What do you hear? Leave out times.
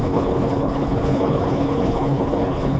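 Alfa Romeo 156's Busso V6 engine heard from inside the cabin under hard track driving.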